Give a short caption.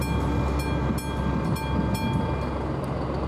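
A ČD railcar runs over the level crossing while the AŽD 71 signal's classic bell rings in quick, even strokes.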